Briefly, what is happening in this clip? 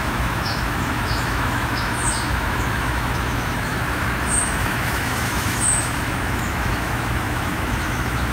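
Small birds chirping in short, high, repeated notes, faint over a steady low rumble.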